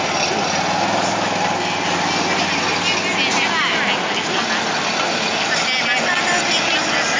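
ATV (quad bike) engine running as it drives off through shallow surf, a steady low hum that fades about halfway through, with voices around it.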